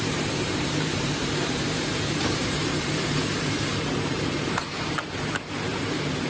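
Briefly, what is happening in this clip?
Polar 115 EMC guillotine paper cutter with its central air table running: a steady low hum with an even hiss.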